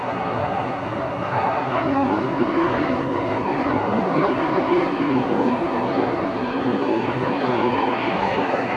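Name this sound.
jet engine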